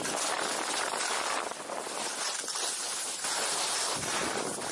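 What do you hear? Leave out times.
Skis carving turns down a groomed slope, the edges scraping and hissing over chopped-up snow in swells that rise and fall with each turn, mixed with wind rushing over a helmet-mounted camera's microphone.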